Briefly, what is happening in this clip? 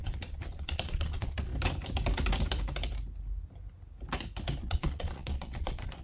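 Typing on a computer keyboard.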